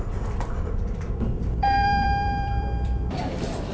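Elevator chime: a single bright ding about two seconds in, ringing and fading for about a second and a half before it cuts off abruptly.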